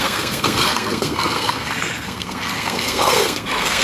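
Splashing of a swimmer's front-crawl arm strokes, coming in irregular splashes over a steady wash of water.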